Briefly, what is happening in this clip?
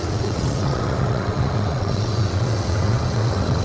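BNSF diesel-electric freight locomotives passing at close range, their engines running with a loud, steady, deep drone.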